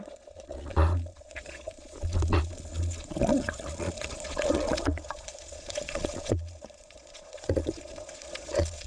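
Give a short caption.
Muffled underwater sound through a diving camera's housing: water rushing and gurgling with repeated knocks and thumps as the diver handles the speargun and speared fish, over a steady low hum.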